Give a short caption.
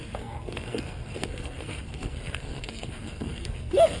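Footsteps on dry dirt with wind buffeting the microphone.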